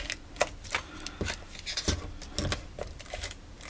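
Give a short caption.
Irregular light clicks and taps of a handheld tape-runner adhesive dispenser being pressed and pulled across small folded paper spacers on a cutting mat, with paper handling in between.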